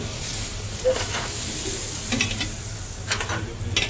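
Fat sizzling on a hot flat-top griddle, coming in abruptly and then hissing steadily. Near the end come a few sharp metal clinks as rectangular steel egg molds are set down on the griddle.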